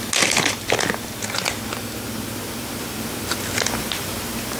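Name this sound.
plastic packaging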